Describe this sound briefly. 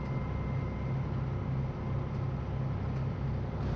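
Engine of the crane truck running steadily at a constant speed, a low, evenly pulsing drone.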